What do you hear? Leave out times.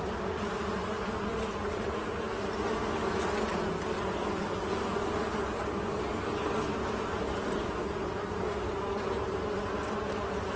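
Many honeybees flying at a hive entrance, their wingbeats blending into a steady buzzing hum.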